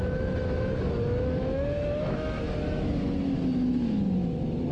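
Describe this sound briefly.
Motorcycle engines running and revving, their pitch climbing and falling continually.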